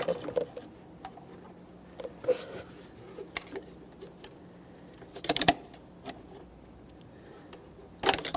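Small clicks, scrapes and rattles of a pick prying a plastic wiring-harness clip out of its metal bracket, with the sharpest clicks a little past halfway and again near the end as the locking tabs let go.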